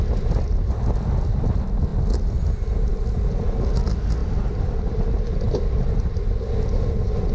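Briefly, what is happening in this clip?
Heavy wind buffeting on a GoPro's microphone as a road bike rides at race speed in a pack, with a steady road and tyre hum underneath.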